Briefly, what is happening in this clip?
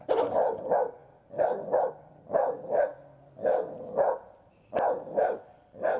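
A dog barking over and over in rough play with another dog over a toy.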